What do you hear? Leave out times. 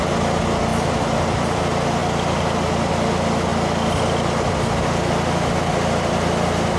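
Electric fan running steadily: an even rush of air over a low, constant motor hum.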